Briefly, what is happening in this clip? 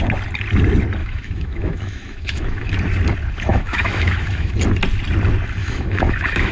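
Water lapping and gurgling against the plastic hull of a sit-on-top kayak, with wind rumbling on the microphone and scattered light knocks.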